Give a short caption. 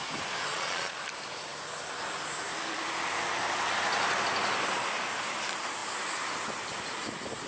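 Road traffic: a vehicle passing close by.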